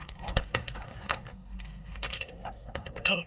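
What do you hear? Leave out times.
Irregular metallic clicks and clinks of a hex key working the footrest-bracket bolts on a Suzuki SV650 motorcycle, with the loose bracket and tools handled.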